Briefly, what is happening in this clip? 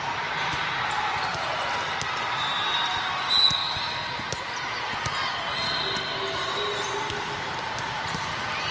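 Volleyball being played in a large, echoing hall: a ball being struck and sneakers squeaking on the sport court now and then, over steady background chatter from players and spectators.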